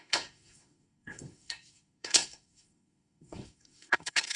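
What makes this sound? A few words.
ratchet wrench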